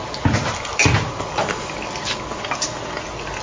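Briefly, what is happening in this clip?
Knife and fork clicking against a plate while eating.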